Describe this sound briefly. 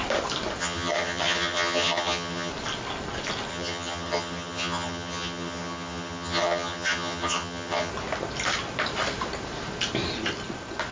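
Tortilla chips crunching as nachos are eaten, in irregular crisp cracks and clicks.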